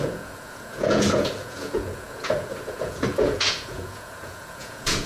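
Knocks and clatters of kitchen cabinet handling: a bump about a second in, a few more from about two and a half to nearly four seconds, and a sharp knock about five seconds in.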